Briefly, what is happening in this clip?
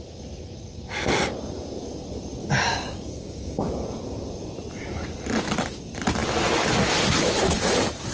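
A boulderer's sharp breaths with the scuff and scrape of climbing shoes and hands on rock while pulling through the moves.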